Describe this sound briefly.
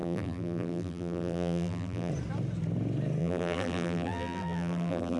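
Stunt motorcycle's engine held at steady revs with small throttle changes while the rider keeps it up on one wheel.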